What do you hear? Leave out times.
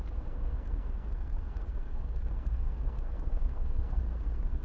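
Steady low rumble of a car driving slowly along an unpaved gravel track: engine and tyre noise heard from inside the cabin.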